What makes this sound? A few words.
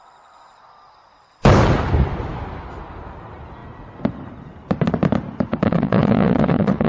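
fireworks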